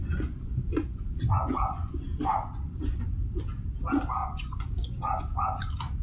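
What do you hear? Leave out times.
A dog barking over and over in short barks that come in quick runs, over the clicks and smacks of someone eating by hand.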